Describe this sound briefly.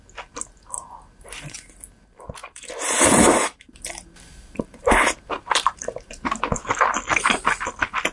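Close-miked eating: a steady run of crunchy bites and chewing, with moist crackles between them.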